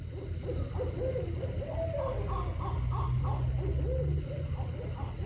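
An animal making a string of short calls that waver up and down in pitch, against a steady high tone and a low rumble.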